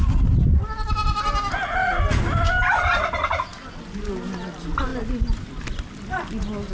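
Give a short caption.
A domestic fowl calling.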